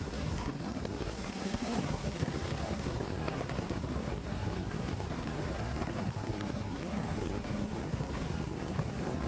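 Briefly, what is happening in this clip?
A camera drone's motors and propellers whining steadily, with wind rushing over its microphone.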